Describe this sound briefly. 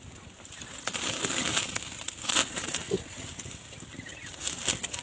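Open wood fire crackling under skewered meat, with frequent small snaps and a few sharper pops.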